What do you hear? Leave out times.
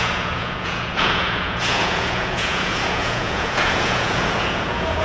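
Ice hockey play in front of the goal: skate blades scraping and carving the ice, with several sharp knocks of sticks and puck.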